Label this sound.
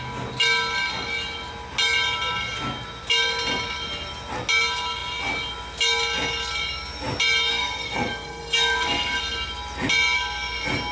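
locomotive bell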